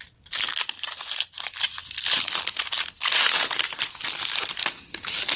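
Foil wrapper of a pack of football trading cards being torn open and crinkled by hand: a run of crackles and short rips, loudest in the middle.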